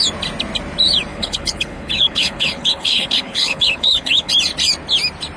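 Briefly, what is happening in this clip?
A caged tuffahi (common bulbul) sings a fast run of high chirps and warbled notes in quick succession.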